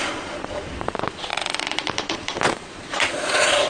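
Hands handling a Foamiran flower on a wire and craft bits on a tabletop make soft rustles, small clicks and a brief run of rapid ticks, then one sharp knock on the table near the end.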